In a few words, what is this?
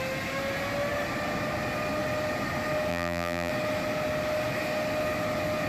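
jet engine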